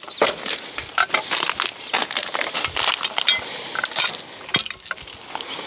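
Irregular sharp clicks, knocks and crackles as the steel hook of a LogOX cant hook bites into a log's bark and is levered against it, the log shifting on the sawmill's steel bed.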